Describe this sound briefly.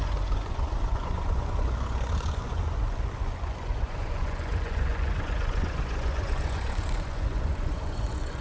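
A line of vintage tractors driving past one after another, their engines running in a continuous low rumble.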